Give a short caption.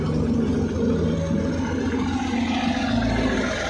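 Tractor's diesel engine running steadily as it pulls a disc harrow through dry ground.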